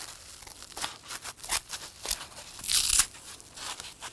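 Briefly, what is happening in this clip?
Scissors cutting through a kitchen sponge and its green scouring pad: several faint crunchy snips.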